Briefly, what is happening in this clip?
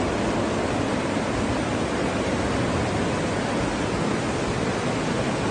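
Steady rushing of muddy floodwater: an even, unbroken wash of noise with no separate splashes or other events standing out.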